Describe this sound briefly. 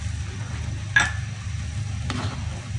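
Salted egg yolk sauce sizzling in a wok while a plastic spatula stirs and scrapes through it, with scattered knocks of the spatula against the pan.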